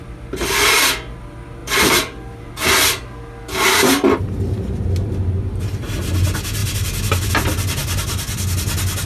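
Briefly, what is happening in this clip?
Scrubbing rust and old grease off a wet steel popcorn-popper pan. A few faint scrapes come first.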